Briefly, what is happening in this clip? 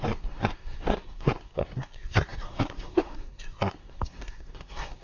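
Matcha-dusted shaved ice crunching loudly as it is bitten and chewed, a dense run of rapid crackling crunches that hardly lets up.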